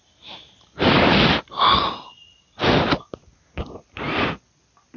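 Several breathy huffs, each about half a second long, close to the microphone.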